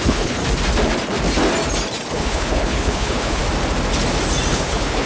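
Sustained automatic rifle fire in a film's street gunfight: a dense, continuous rattle of rapid shots, with a brief lull about two seconds in.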